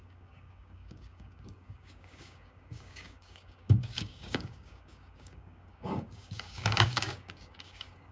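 Plastic ruler and pen handled on paper on a desk: a sharp clack about three and a half seconds in, then a short run of clicks and scratches a couple of seconds later.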